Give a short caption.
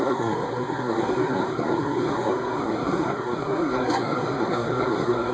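Heavy wrecker diesel engines running steadily with an even hum.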